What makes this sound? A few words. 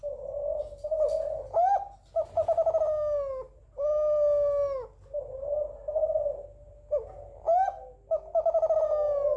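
spotted dove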